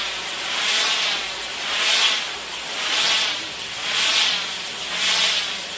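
Firework fountain (gerb) on a moving set piece spraying sparks with a steady hiss that swells and fades about once a second.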